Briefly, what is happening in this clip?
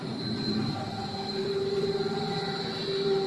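Twin-screw rubber sheeter running while its rolls draw out a rubber sheet: a steady machine drone from the drive motors and rolls.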